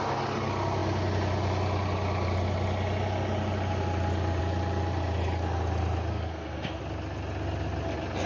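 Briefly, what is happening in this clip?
Tractor diesel engine idling steadily with a deep, even hum.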